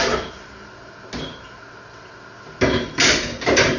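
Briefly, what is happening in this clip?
Dishes and cutlery clattering in short bursts as a plate and pans are handled at the stove.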